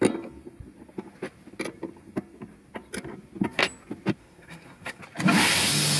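Clicks and knocks of metal on metal and on wood as a steel knife-grinding jig is set down and a bowie knife blade is clamped into it. About five seconds in, a belt grinder's electric motor switches on and runs with a steady hum and hiss.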